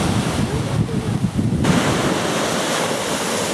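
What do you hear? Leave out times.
Ocean surf breaking and washing up the beach, with wind buffeting the microphone; the sound shifts abruptly a few times.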